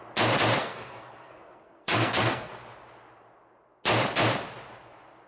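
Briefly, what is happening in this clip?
A run of metallic clicks and clacks as the rifle is handled and readied.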